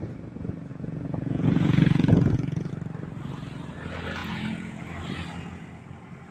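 Motorcycles and a loaded pickup truck passing close along a road, their engines swelling and fading as they go by. The loudest pass comes about one and a half seconds in, with smaller ones a couple of seconds later.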